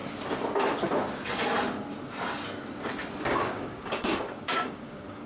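Oven door and a metal baking pan being handled at a kitchen range: a series of knocks and clatters, the sharpest near the end.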